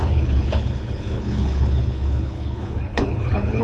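A spatula stirring a thick potato, pea and minced-meat curry in a kadai, with two sharp taps against the pan, one about a second in and one near the end, over a steady low hum.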